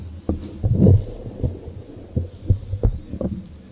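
A run of irregular low thumps, loudest about a second in and again near three seconds.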